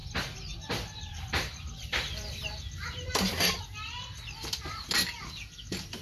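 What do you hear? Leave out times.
Towel rubbing and handling noise with many scattered sharp clicks and knocks.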